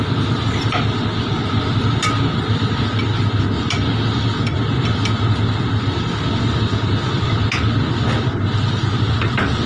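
A metal spatula and knife clinking against a steel baking tray and a ceramic plate, about five sharp clinks spread out, over a steady low mechanical hum.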